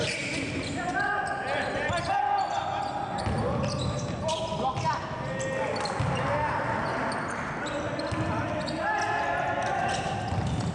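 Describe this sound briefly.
Live sound of a basketball game on a hardwood court: sneakers squeaking in many short, sharp chirps as players cut and stop, with the ball bouncing on the floor, in a large, echoing hall.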